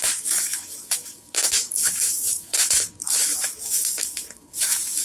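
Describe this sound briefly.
Bubble wrap squeezed by hand, its bubbles popping with sharp snaps, several in quick pairs, amid crinkling of the plastic.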